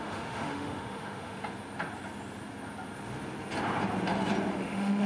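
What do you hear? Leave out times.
Hydraulic excavator with a demolition grapple working a demolished building's rubble: its diesel engine runs steadily under repeated crashes of falling debris and high squeals of metal being dragged and torn.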